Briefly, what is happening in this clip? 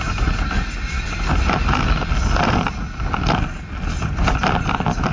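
VW T5 van driving on a town road, heard from inside the cabin: a steady low rumble of engine and tyres with a few short knocks and rattles.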